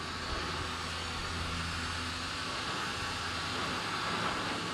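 A motor running steadily with a constant low hum and an even hiss.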